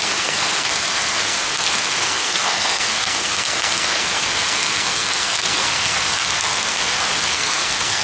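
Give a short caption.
Soft rain ambience track: a steady hiss of falling rain with faint scattered drop ticks.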